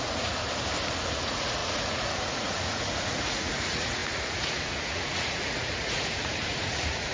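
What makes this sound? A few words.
waterfall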